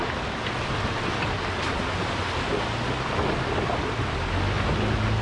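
Fast shallow river rushing over stones, with a 4WD's engine humming underneath as it drives into the crossing; the engine note grows stronger about four and a half seconds in.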